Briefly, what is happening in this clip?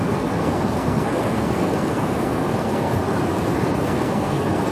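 Shallow, fast river water rushing over stones close to the microphone: a steady, loud rush of water.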